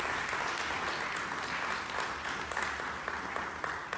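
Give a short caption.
A group of people clapping.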